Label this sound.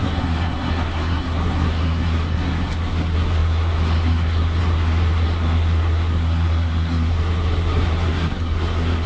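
aircraft engine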